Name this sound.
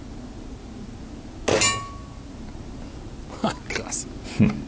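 air rifle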